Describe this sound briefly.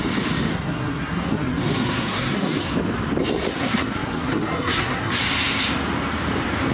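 A diesel locomotive and a train of tank wagons rolling past. The wheels clatter over the rail joints.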